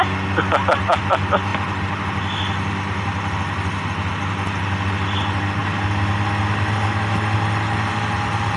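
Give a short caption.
Motorcycle engine running steadily under way.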